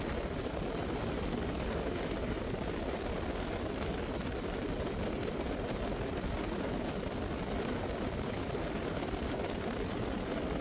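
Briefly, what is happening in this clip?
Steady, loud wind and road noise of a car driving at speed alongside a freight train.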